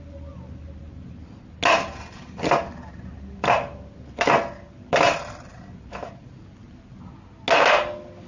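Small hard plastic toys knocked and set down on a plastic tray: seven sharp clacks spread over about six seconds, the last the loudest.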